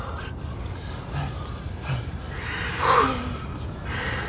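A man's heavy, uneven breathing: short gasping breaths about once a second, the loudest about three seconds in.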